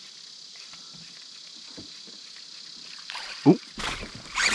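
A small bass hits the topwater frog with one short, loud low gulp about three and a half seconds in. Splashing on the surface follows as the fish is hooked.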